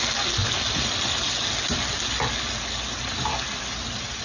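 Green beans and onions sizzling in a frying pan as they are stirred, the sizzle slowly fading, with a few light knocks and one sharp click about one and a half seconds in.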